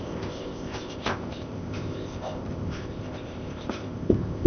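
Marker pen writing on a whiteboard: faint, short strokes as letters are drawn.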